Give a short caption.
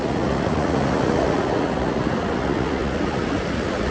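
Ocean surf breaking and washing up a sandy beach: a steady rush of water.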